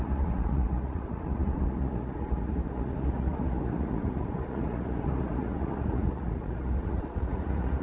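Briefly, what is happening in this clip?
Steady low rumble of a car driving on a dirt road.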